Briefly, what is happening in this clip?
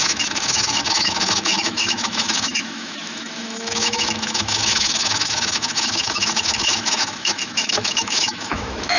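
Sandpaper taped around an old car-jack lever arm rubbing and rasping inside a bicycle seat tube, worked back and forth to sand out rust.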